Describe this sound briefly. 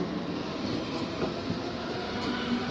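Stuttgart S-Bahn electric multiple unit pulling out along the platform. Its wheels run on the rails under a whine from the traction motors that rises in pitch as it picks up speed.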